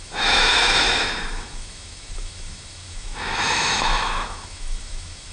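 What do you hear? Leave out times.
A woman breathing softly and slowly, close to the microphone.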